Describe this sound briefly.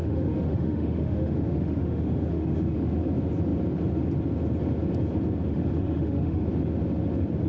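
Steady cabin noise of an Airbus A321 in flight, heard from a window seat over the wing.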